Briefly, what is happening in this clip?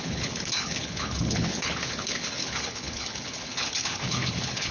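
Rain falling on a wet concrete courtyard and tiled roofs: a steady hiss thick with sharp ticks of drops striking. A low rumble comes and goes in the later part.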